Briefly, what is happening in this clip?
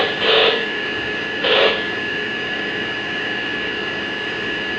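Steady electrical hum with a few constant whine tones, broken by eight short bursts of static-like noise.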